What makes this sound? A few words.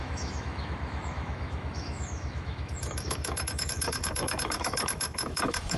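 lock paddle gear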